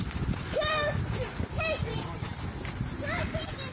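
A horse walking on soft, muddy ground, its hooves giving low thuds. Brief voice sounds come about one and two seconds in.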